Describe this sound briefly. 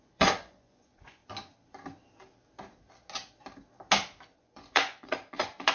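Meat cleaver chopping the knuckle ends off chicken drumsticks on a plastic cutting board: irregular knocks, with a few heavy single chops among many lighter taps.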